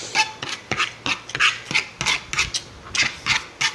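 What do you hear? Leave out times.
Close-miked eating sounds: a couple of hissing breaths.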